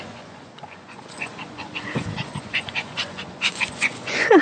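A toy poodle on the move, with scattered light clicks, and near the end one short cry from the dog that falls steeply in pitch.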